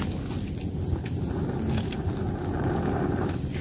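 Steady low rumble with a few faint, scattered crackles and ticks from a small wood fire burning under drink cans on a wire grill.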